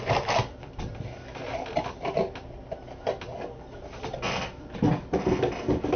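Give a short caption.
Cardboard trading-card hobby boxes being handled and moved on a table: irregular knocks, scrapes and rustling.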